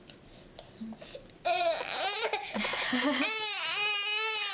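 Infant crying, breaking out suddenly about one and a half seconds in and going on in long, high-pitched cries that bend down and up in pitch: a baby protesting at being spoon-fed his first solid food.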